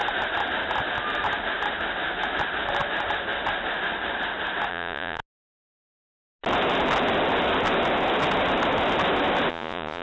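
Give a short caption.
Steam locomotive No. 192 running along the track, heard from on board: a steady clattering running noise with many small ticks.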